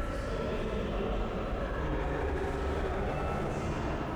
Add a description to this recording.
opening day, broom ballet (Besenballett) preparing for performance, room near entrance, sounds of an exhibition, people passing by, ambience, (Sony PCM D50, Primo EM272)